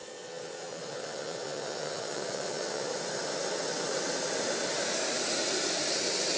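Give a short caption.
Model jet turbine starting with a hairdryer blowing into its intake.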